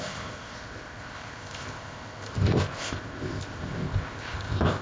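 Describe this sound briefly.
Large kitchen knife cutting beef on a wooden table: irregular sharp knocks of the blade on the board, with a few longer scrapes as it slices through the meat.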